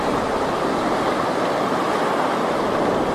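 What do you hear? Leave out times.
Ocean surf: a steady wash of breaking waves.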